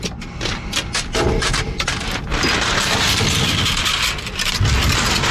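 Shards of a cracked mirror clinking and scraping as the broken glass is worked out of its round metal frame. A dull thump comes near the end.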